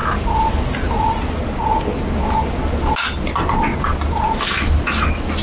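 Clicks and knocks of a 1:24 diecast model car being handled, with one sharp click about two and a half seconds in as its bonnet is shut, and a few softer knocks as it is set down. Under it a faint high chirp repeats about three times a second.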